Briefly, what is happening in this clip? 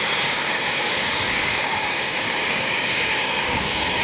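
Eurofighter Typhoon's twin jet engines.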